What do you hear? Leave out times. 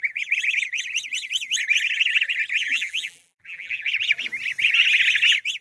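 Ducklings peeping.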